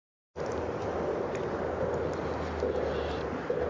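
The sound cuts out for about half a second, then a motorboat passing close by runs with a steady drone, and its wake sloshes against the hull of the fishing boat with scattered small knocks.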